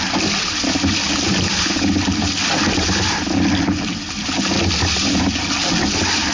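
Steady rush and splash of water along the hulls of a Hobie 16 catamaran sailing fast through choppy waves.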